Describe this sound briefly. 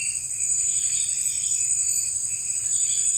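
Steady high-pitched drone of insects, with short bird chirps scattered through it.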